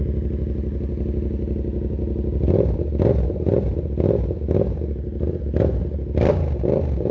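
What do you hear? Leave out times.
Yamaha MT-07's 689 cc parallel-twin engine idling through an SC Project S1 silencer with the dB killer removed, running loud and steady.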